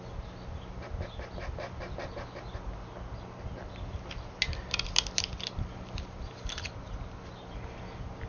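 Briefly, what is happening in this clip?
Pastel pencil scratching and tapping on paper: short strokes and quick runs of dabs.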